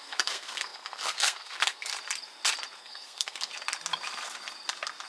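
Plastic bag of frozen fish cakes crinkling and rustling as it is handled and emptied into a pot, mostly in the first three seconds. Crickets chirp steadily in the background.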